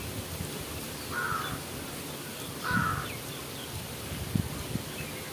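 A crow cawing twice, two short harsh calls about a second and a half and three seconds in, over faint low knocks.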